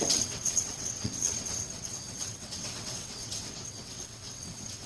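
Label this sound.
horse hooves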